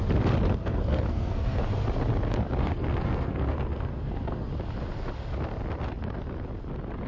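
Wind buffeting the microphone of a camera on a motorcycle moving at highway speed, a steady rushing noise strongest in the low end, fading gradually quieter.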